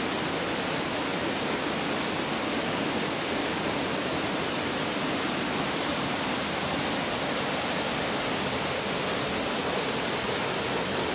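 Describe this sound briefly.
Small waterfall pouring into a rocky plunge pool: a steady, unbroken rush of falling and churning water.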